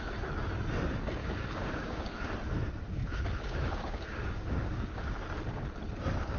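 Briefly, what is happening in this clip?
Mountain bike descending a dirt trail at speed: tyres rumbling over packed dirt and wind buffeting the rider-mounted camera microphone, with occasional knocks as the bike hits bumps.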